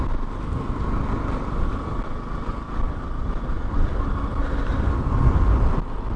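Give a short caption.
Bajaj Pulsar NS200 motorcycle ridden slowly on a dirt track: its single-cylinder engine running steadily under a loud, uneven rumble of wind on the microphone.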